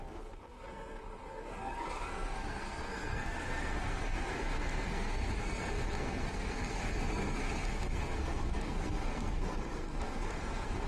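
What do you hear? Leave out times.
Traxxas X-Maxx RC monster truck's brushless electric motor whining, rising and falling in pitch with the throttle, over tyres running on gravel.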